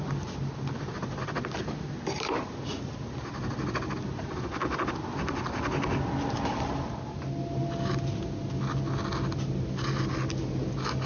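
Metal dip pen nib scratching short strokes on textured watercolor paper, with a single sharp tick about two seconds in. A low, steady hum runs underneath.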